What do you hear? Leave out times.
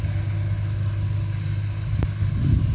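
An engine running steadily, giving a low, even drone.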